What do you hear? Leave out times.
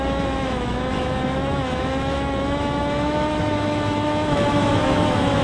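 Parrot Disco fixed-wing drone's electric motor and propeller humming steadily in flight over a rush of wind, the pitch wavering slightly.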